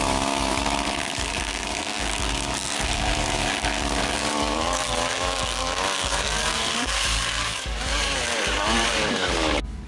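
String trimmer running with its spinning head churning through a plastic tub of spaghetti, its motor pitch wavering up and down. It cuts off suddenly near the end, followed by a few clicks.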